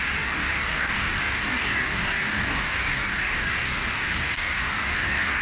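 Steady hiss of rain falling, with a couple of small knocks just after the start.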